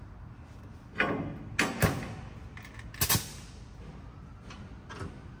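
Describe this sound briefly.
Scattered sharp metallic clanks and knocks from hand tools on the underside of a car, as the gearbox mount's bolts are worked on, over a steady low background hum.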